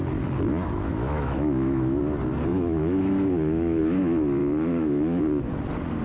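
Motocross bike engine racing under load, heard close from a camera on the bike. Its pitch rises and falls again and again as the throttle is worked, with a brief drop near the end.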